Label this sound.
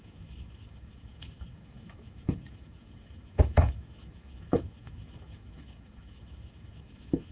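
handling noise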